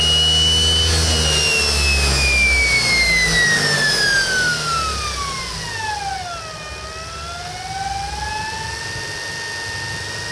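SepEx DC motor spinning the VW flywheel through a Kaylor adaptor with no load, giving a high electric whine. About a second in the pitch starts falling steadily as the motor slows over some six seconds, and the whine gets quieter. Then the pitch climbs slowly again as the motor speeds back up.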